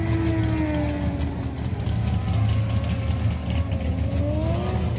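Several high-powered drift cars' engines running close by in a steady low rumble, while one engine's pitch sags and then climbs again as it is revved.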